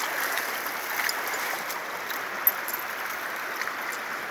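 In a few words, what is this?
river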